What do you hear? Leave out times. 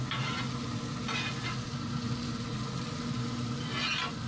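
Shrimp sizzling on the hot grate of a pellet grill as they are laid out with metal tongs, with scattered sharp clicks of the tongs on the grate over a steady low hum.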